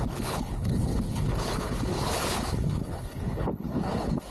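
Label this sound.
wind noise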